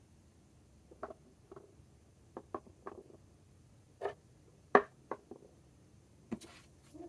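Small plastic ink sample vials set down one by one on a tabletop while paper swatch cards are arranged: about ten light, irregular taps and clicks, the sharpest about halfway through.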